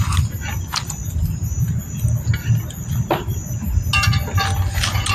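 Night insects, crickets, chirring in a steady high drone, with a few light clicks and knocks scattered through it.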